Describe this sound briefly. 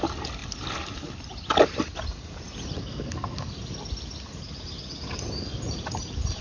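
Mulberry juice trickling and pouring, with two sharp knocks.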